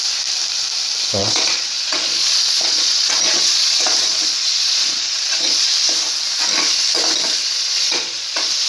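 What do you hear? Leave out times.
Cottage cheese cubes frying in oil in a pan and being stirred.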